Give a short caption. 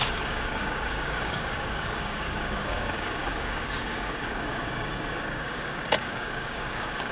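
Steady road and engine noise heard inside a car driving slowly on a rain-wet road.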